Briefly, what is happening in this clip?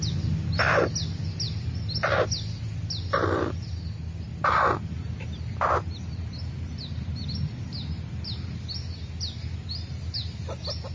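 Chicks peeping almost nonstop, a quick run of short high notes that slide downward.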